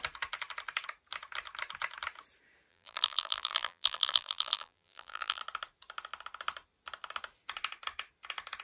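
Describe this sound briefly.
Kemove Snowfox 61 mechanical keyboard with lubed and filmed Banana Split linear switches being typed on: fast runs of keystrokes broken by short pauses.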